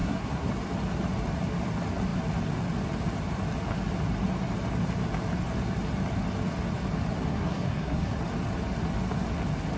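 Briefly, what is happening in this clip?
Steady low rumbling noise from the stove as a pot of adobo simmers, even and unbroken.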